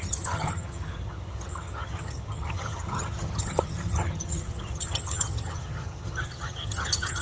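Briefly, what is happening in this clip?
Puppies play-wrestling, making brief dog sounds now and then.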